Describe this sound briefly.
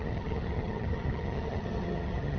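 Adventure motorcycle's engine running steadily while riding at road speed.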